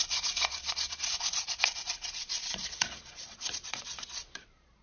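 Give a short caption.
Toothbrush bristles scrubbing the wet plastic casing of a TV remote control, a fast scratchy back-and-forth that stops briefly a few times.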